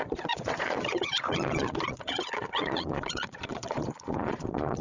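A run of irregular knocks, taps and scrapes on the deck of a small boat as a freshly landed fish is handled.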